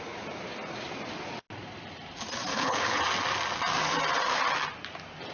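Car tyre rolling over and crushing a block of dry instant noodles: a loud crunching crackle lasting about two and a half seconds. Before it, after a brief dropout, a lower steady noise of the car rolling.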